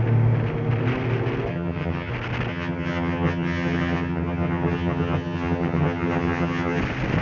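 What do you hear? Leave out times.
Motorcycle running at a steady cruising speed, its engine hum held steady under a continuous rush of wind and road noise.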